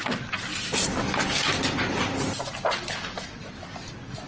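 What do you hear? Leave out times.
Scattered knocks, clicks and rustles of paper and objects being handled on a desk.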